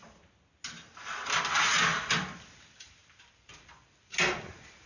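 A metal baking tray sliding into an electric oven with a scraping rattle, then the oven door shut with a sharp bang about four seconds in.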